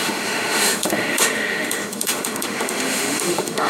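Handling noise from a camera being moved against a shirt: fabric rustle with scattered sharp clicks, the loudest about one and a half seconds in.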